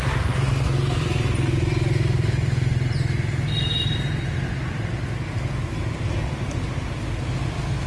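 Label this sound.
engine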